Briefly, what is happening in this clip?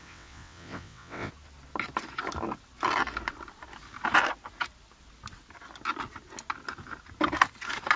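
Plastic dashboard trim and loose wiring being handled while the centre-console storage box is worked out.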